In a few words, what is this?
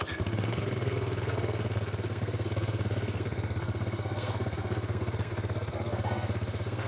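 engine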